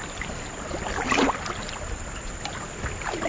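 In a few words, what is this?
kayak paddle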